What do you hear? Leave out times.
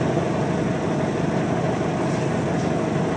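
Inside a city bus: the engine idles with a steady hum while the bus waits.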